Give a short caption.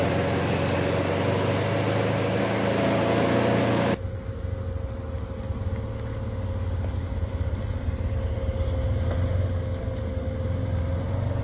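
Off-road vehicle engine running steadily while driving along a trail, with scattered clicks and crackles.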